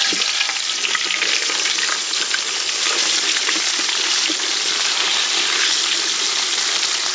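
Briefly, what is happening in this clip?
Whole piranha deep-frying in hot oil in a wok.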